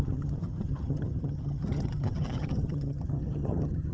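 Wind buffeting the camera microphone as a mountain bike rolls fast downhill over rough grass and rock, with frequent rattles and knocks from the bike over the bumpy ground.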